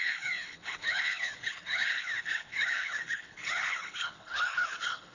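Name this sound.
baby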